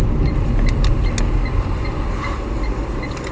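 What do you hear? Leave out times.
Car's engine and tyre noise heard from inside the cabin while driving in city traffic.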